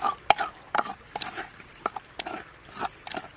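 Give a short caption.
Wooden pestle pounding and mashing chopped chilies, garlic and salt in a wooden mortar.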